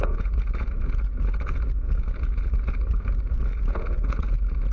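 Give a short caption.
Steady rumble of wind and movement on a moving action camera travelling along a gravel track.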